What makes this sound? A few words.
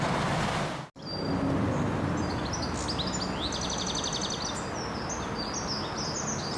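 freight train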